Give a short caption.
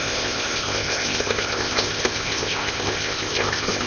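Steady splashing and trickling of falling water.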